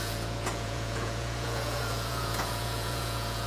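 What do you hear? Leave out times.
Steady electrical hum from a pedestal spot welder.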